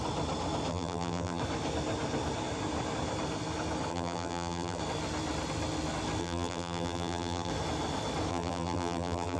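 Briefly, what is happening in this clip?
Custard machine's refrigeration compressor running steadily, a constant mechanical hum, with suction pressure low and discharge temperature high: the system is short on performance, with a bubbling sight glass.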